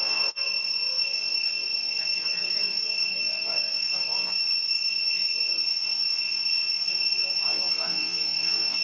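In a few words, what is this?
insects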